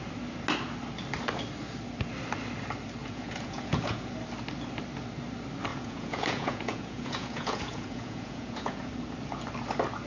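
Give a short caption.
Irregular small clicks and taps, a few of them sharp, from an iPhone 6 Plus being handled during reassembly: the screen assembly is pressed down onto the aluminium frame and small tools are set down and picked up.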